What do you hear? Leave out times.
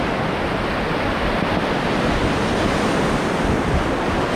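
Rushing whitewater of a river rapid heard from a packraft running it.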